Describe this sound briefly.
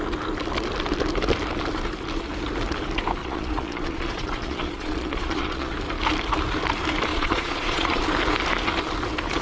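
Wind rushing over the microphone with road and tyre noise while riding a bicycle: a steady rumbling hiss with small crackles.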